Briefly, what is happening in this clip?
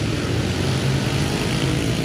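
Several Yamaha YZ125 two-stroke single-cylinder dirt bikes running together as they lap a flat track, their engines rising and falling in pitch as the riders accelerate and ease off for the turns.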